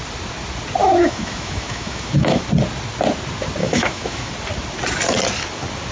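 A kitten's short falling meow, then a few thumps and light clicks as it pounces on and bats a toy mouse across a tile floor.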